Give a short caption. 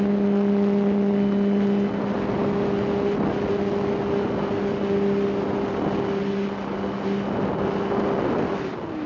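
RC airplane's motor and propeller heard from a camera mounted on the plane, with wind on the microphone.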